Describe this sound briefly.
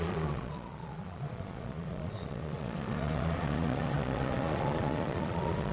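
Steady low rumble of a vehicle engine running, with faint, drawn-out yowls that slide up and down in pitch from cats squaring off: territorial caterwauling.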